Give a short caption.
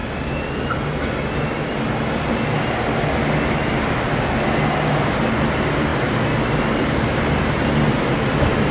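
V/Line VLocity diesel multiple unit approaching, its diesel engines humming steadily and growing gradually louder as it nears.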